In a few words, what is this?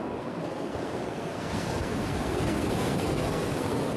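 ocean waves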